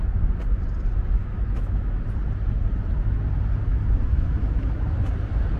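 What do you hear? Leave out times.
Steady low rumble of distant city traffic.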